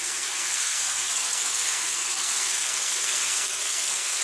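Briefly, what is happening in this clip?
N-gauge model trains running over a plastic truss bridge on the layout.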